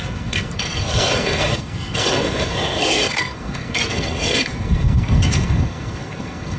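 Small metal hand trowel scraping and scooping loose sandy soil out of a gopher hole in several strokes, with a sharp metallic clink about three seconds in.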